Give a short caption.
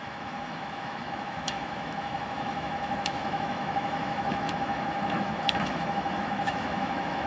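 TGM23V diesel-hydraulic shunting locomotive running as it rolls toward and past, growing steadily louder, with a steady high whine and a scattering of sharp clicks.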